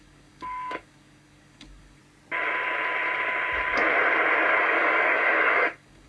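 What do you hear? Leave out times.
DNT Contact 40 CB radio's speaker as its squelch is set.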